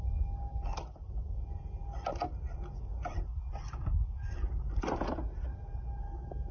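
Axial SCX24 1/24-scale RC crawler's small electric motor and geared drivetrain whining faintly as it crawls over rocks, with several sharp clicks and scrapes of the tyres and chassis against the stone.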